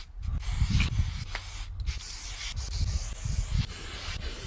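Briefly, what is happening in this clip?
Aerosol spray-paint cans hissing in short and longer bursts as a graffiti piece is outlined and filled in, with scattered clicks and knocks from handling the can.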